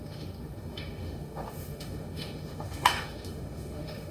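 Soft, faint chewing and mouth sounds of someone eating pot pie, with a few small clicks of a metal fork in a glass bowl, the sharpest about three seconds in. A low steady hum sits underneath.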